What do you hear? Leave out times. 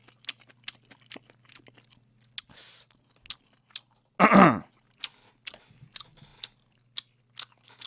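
Close-miked eating of shrimp fried rice: a spoon clicking and scraping against a plastic takeout bowl, with chewing and mouth clicks.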